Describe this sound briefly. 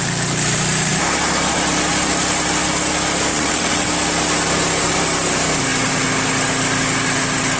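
Craftsman 524 two-stage snowblower's 5 hp Tecumseh engine running, an engine the owner takes for low on compression and pretty much blown. Its speed shifts several times.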